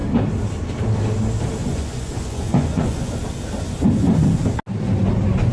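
Running noise inside a Kintetsu Minami-Osaka Line commuter train: a steady rumble of wheels on rail, with a few double clacks as the bogies pass over rail joints. The sound cuts out for an instant about four and a half seconds in.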